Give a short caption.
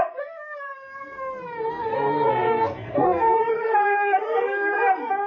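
Several Siberian huskies howling together, their overlapping voices gliding up and down in a long chorus.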